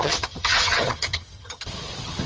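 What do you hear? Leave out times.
Wooden outhouse being pulled apart by hand.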